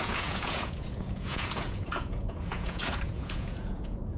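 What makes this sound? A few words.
floor jack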